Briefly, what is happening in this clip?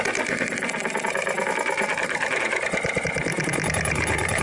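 Rapid buzzing crackle from a lit incandescent bulb struck by water, cracking, with its filament arcing.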